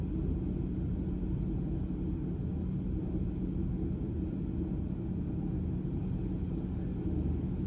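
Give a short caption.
Passenger rail car running along the track, heard from inside.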